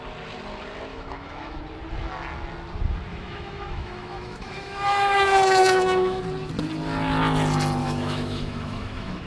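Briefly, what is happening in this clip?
Grand-Am race cars passing at racing speed, about five of them one after another.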